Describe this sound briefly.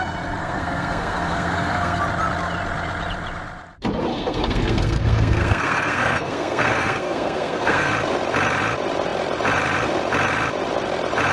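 Truck engine running steadily, with horn toots.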